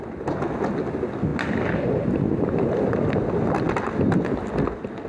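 Inline skate wheels rolling on a hard rink floor during roller hockey play, with sharp clacks of sticks and puck, the loudest a pair about four seconds in.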